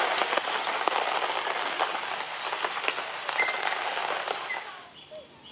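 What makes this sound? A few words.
rain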